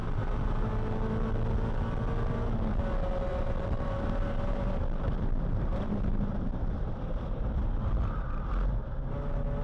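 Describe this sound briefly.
Dodge Neon race car's four-cylinder engine at racing speed, heard from inside the cabin. The engine note climbs under acceleration and drops back again several times, over heavy road and wind rumble.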